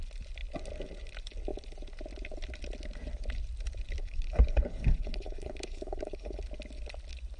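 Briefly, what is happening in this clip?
Underwater ambience as picked up by a camera in the water.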